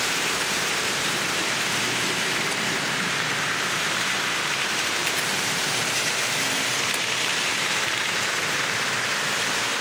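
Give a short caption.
Lionel model trains running on their three-rail track: a steady, even rumble of wheels and motors with no break.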